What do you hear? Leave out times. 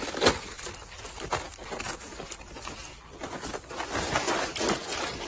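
Gloved hand rustling through dry grass and fallen leaves and picking wild mushrooms from the forest floor: faint crackling and scattered clicks.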